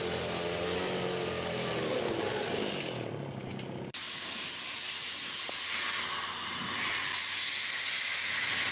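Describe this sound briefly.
A chainsaw-type masonry saw cutting into a brick wall, its motor note wavering up and down as it works under load.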